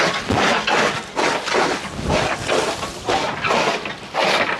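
Hand-cranked chaff cutter chopping green fodder stalks: a run of uneven sharp cuts mixed with the rustle of stalks being fed in.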